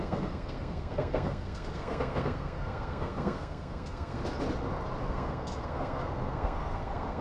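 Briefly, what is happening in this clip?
Keikyu 1000 series electric train running, heard from inside the passenger car.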